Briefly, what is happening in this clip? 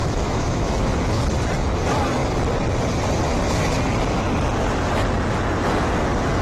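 Debris flow of mud, sand and stones surging down a rocky channel: a loud, continuous rumble of churning slurry and rolling rocks.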